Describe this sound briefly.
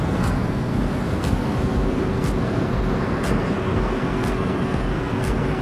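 Steady drone of a skydiving aircraft's engine and propeller, heard from inside the cabin during the climb.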